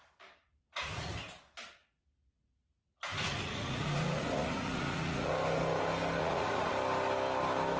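Eskimo P1 Rocket propane ice auger's 40cc engine being pull-started. Two quick yanks on the recoil cord are followed by a short pause, then the engine catches about three seconds in and runs steadily. This is a hard start from cold after a year of sitting unused.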